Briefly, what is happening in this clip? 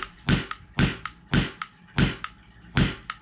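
Polarstar Kythera HPA airsoft engine firing single shots.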